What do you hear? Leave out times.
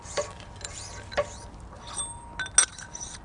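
Steel pins and bushings clinking and knocking against a steel hydraulic hammer bracket as they are worked out of its bores by hand. The short metallic clinks are scattered and irregular.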